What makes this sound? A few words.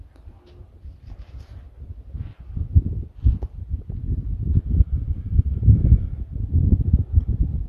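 microphone rumble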